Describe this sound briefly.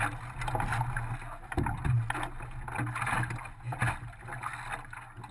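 Water splashing and slapping against the hull of a small Optimist sailing dinghy under way, with many short uneven splashes and knocks over a steady rumble of wind and water.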